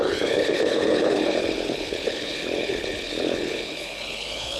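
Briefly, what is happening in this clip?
DIY Detail 25 mm-throw dual-action polisher running with its pad pressed into a pad-cleaning bucket, with a rough scrubbing noise.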